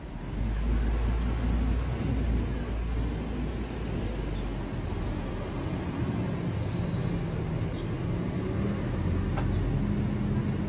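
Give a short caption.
Steady low traffic rumble with a faint engine hum.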